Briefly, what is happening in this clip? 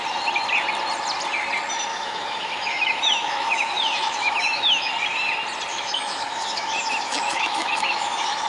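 Eurasian beaver gnawing bark off a branch: faint, rapid scraping bites of its incisors on wood, coming in bursts.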